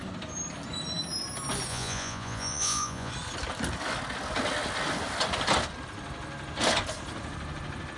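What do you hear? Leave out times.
Peterbilt 320 automated side-loader garbage truck running on compressed natural gas.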